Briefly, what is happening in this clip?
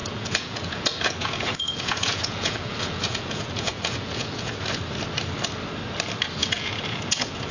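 A small Phillips screwdriver backing out the metal hinge screws of a Dell Inspiron 17 7778 laptop. Many small metallic clicks and rattles come from the screws, the steel hinges and the laptop's parts being handled.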